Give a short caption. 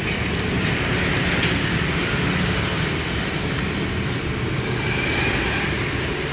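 Steady low rumble of road traffic passing the stall.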